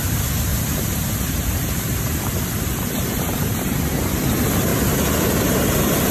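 Heavy typhoon-driven surf breaking and rushing in toward the shore, a continuous deep wash of water, with wind buffeting the microphone. It grows louder over the last few seconds as a wave surges in.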